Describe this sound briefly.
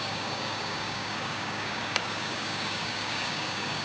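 New Holland CX820 combine harvester running steadily as it cuts wheat: a constant machine drone with a steady low hum.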